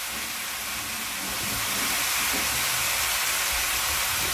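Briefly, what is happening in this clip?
Cubed pork frying in oil in a stainless steel pan, a steady sizzling hiss as the meat sears unstirred.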